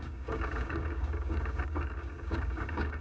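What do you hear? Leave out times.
Footplate noise of the Peckett & Sons industrial steam tank locomotive Ashington No.5 working under steam: a loud, steady rumble with the clatter of the running engine.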